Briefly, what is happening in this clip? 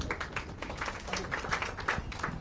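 Scattered hand clapping from a small audience.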